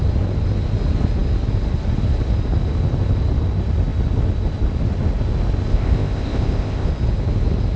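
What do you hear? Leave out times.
Multirotor drone's motors and propellers heard from its own onboard camera while it hovers: a steady hum with a thin high whine, over heavy low rumble from wind and prop wash on the microphone.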